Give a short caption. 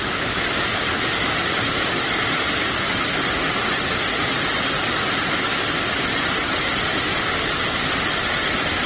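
Mountain stream cascading over boulders into a shallow pool: a steady, bright rush of falling water.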